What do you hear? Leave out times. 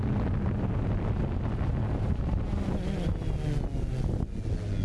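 Quadcopter drone's rotors heard through its onboard camera's microphone: a steady hum mixed with wind rush as it descends and lands in grass.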